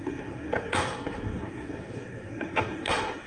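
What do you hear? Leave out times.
Handheld screwdriver clicking and scraping in the screws of an iRobot Braava 380t robot mop's plastic underside, undoing the battery-cover screws.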